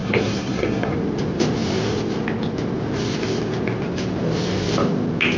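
Tap water running into a bathroom sink and splashing over hands being rinsed and rubbed together, with a few light clicks and knocks; a sharp click near the end is the loudest sound.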